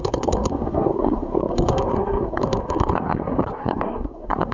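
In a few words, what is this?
paintball marker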